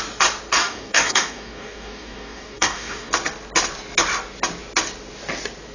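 Tiny round pellets being tipped and tapped from a small cap into a shallow dish, giving a string of sharp clicks and ticks. There are two runs of clicks with a pause of about a second between them.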